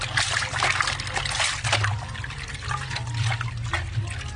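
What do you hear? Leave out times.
Water splashing, sloshing and trickling as raw tripe is kneaded and squeezed in a metal basin of water and lifted out, water streaming off it back into the basin.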